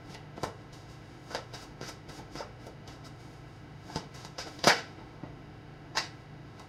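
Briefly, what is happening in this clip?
A deck of tarot cards being shuffled by hand: scattered soft card clicks and flicks.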